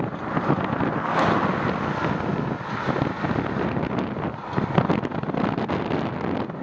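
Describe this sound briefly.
Wind buffeting the microphone of a camera on a moving bicycle.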